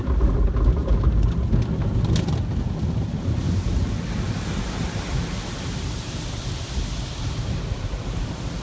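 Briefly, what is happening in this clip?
Automatic car wash heard from inside the car.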